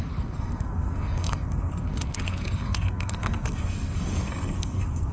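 Handling noise on a fishing kayak as a just-landed tautog is dealt with: scattered sharp clicks and taps over a steady low rumble.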